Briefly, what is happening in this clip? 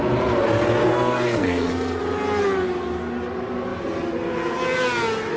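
Racing superbike engines at high revs, several bikes passing in turn and overlapping: each engine climbs in pitch and drops sharply at each upshift, about a dozen times.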